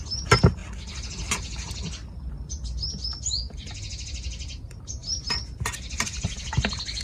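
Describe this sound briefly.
Knocks and scrapes of a large chef's knife cutting meat from a raw camel head on a wooden cutting board, with a dozen or so sharp knocks.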